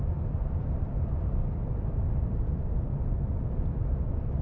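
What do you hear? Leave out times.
MAN TGX truck driving at a steady pace: an even drone of the diesel engine with tyre and road noise.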